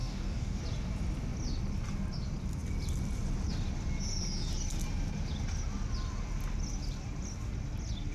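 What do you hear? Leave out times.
Small birds calling.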